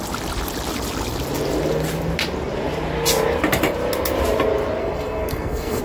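Pot of chicken curry simmering on the stove, a faint bubbling as the water cooks down, with a few light clicks between about two and three and a half seconds in.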